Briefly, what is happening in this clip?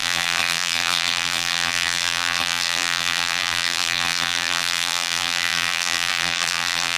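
Chicken frying in hot fat in a skillet over an open wood fire: a steady, dense sizzle with fine crackles throughout.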